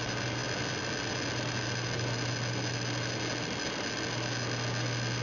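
Home-built single-ended 6V6GT tube amplifier (12AX7 driver) idling with no signal: a steady low mains hum and hiss from its speakers. The builder blames the bad noise on the switching power supply feeding its USB charging line.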